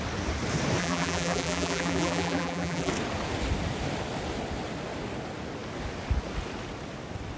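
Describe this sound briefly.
Ocean surf.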